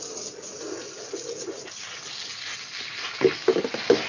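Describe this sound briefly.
Water jetting from a garden hose spray nozzle onto a plastic lawnmower deck and wet concrete: a steady, hissing spray whose sound shifts as the jet is moved around.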